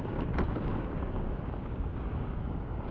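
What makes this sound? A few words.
vehicle road noise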